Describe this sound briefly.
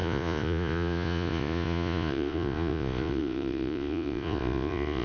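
Kawasaki Ninja 250's parallel-twin engine running at steady cruising revs while ridden, its pitch rising and falling gently with the throttle and dipping briefly a few times.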